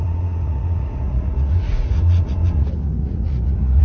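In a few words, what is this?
aerosol spray can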